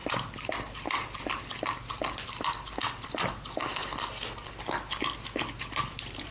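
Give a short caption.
A dog eating canned dog food, meat chunks in gravy, from a ceramic bowl: wet chewing and smacking, a dense run of quick irregular clicks with a few brief lulls.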